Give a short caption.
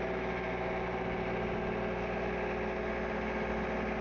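A heavy loader's engine running steadily while its arm lifts the side of a pickup truck off the ground.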